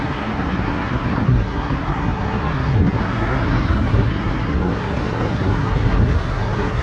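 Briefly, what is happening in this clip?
Steady noise of road traffic on the bridge deck beside the footway, with wind buffeting the camera's built-in microphone.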